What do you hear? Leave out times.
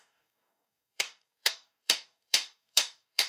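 Sharp metal knocks of a hand tool struck against a TaylorMade driver head to drive out a shaft adapter that is stuck fast in the hosel.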